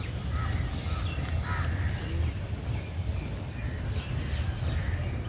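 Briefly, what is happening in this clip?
Birds calling now and then in short calls over a steady low rumble.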